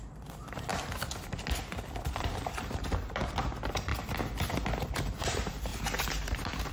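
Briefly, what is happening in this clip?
Paper instruction leaflet being folded and handled.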